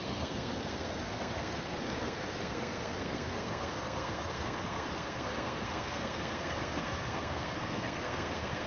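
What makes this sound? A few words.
waterfall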